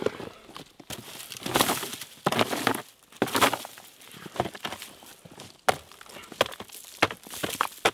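Boots crunching over loose rocks and gravel, with a string of sharp knocks, clatters and scrapes as plastic Maxtrax recovery boards are handled and knocked against the stones.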